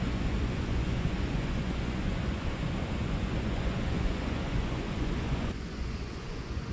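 A pedestal fan on full speed blows onto a microphone inside a RØDE Blimp windshield, giving a steady rushing noise with a low rumble. About five and a half seconds in, the blimp is swung end-on to the fan and the upper part of the noise thins out.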